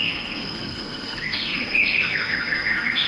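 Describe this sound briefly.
Tropical forest ambience: many birds chirping and trilling over a steady high insect hum.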